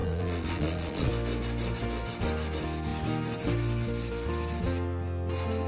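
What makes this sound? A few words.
abrasive pad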